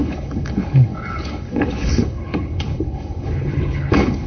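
Cardboard box flaps being pulled open and handled, a series of scrapes and light knocks, with one sharp knock about four seconds in.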